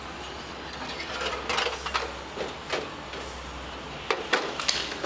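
Light knocks and clatters as an aluminium rudder skin studded with clecos is handled and set down on a steel-topped workbench. A handful of sharp clicks come in small clusters, over a steady low hum.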